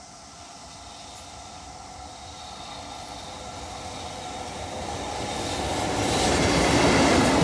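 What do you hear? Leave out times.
JR Freight EF65 2000-series electric locomotive hauling a train of empty Koki container flatcars past at speed.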